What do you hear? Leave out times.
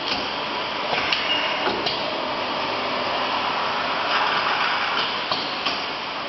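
L-type automatic sealing machine and shrink tunnel running as a packaging line.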